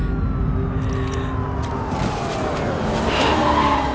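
Police car siren winding down, its tone falling slowly in pitch over about three seconds above a steady lower drone.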